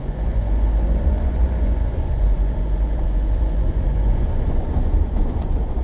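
Nissan Terrano 4x4 driving along a gravel track, heard from inside the cab: a steady low rumble of engine and tyre noise.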